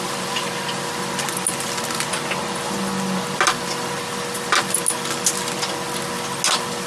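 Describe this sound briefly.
Curling iron and hair being handled while curling: scattered sharp clicks and small taps at irregular intervals, a few louder than the rest, over a faint steady hum.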